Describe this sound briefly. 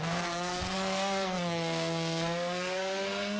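Rally car engines run hard on tarmac stages, the engine pitch climbing and dropping repeatedly through throttle and gear changes.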